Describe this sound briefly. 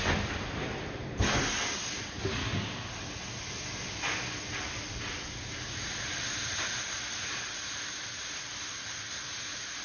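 Steel bar mill cold shear and its roller line running: a steady loud hiss over a low machine hum, broken by several sharp metallic knocks.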